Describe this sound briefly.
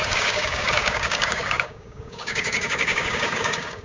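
Woodworking power tool running and cutting wood.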